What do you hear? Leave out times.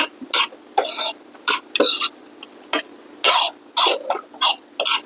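Close-up eating sounds of rice noodle soup.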